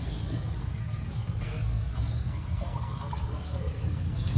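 Short, high animal chirps, some rising and some falling, repeat at irregular intervals over a steady low rumble. The rumble grows louder near the end.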